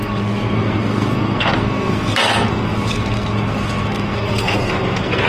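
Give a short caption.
A vehicle engine idling with a steady low hum, under scattered sharp clanks, knocks and scrapes of metal and debris, with faint voices.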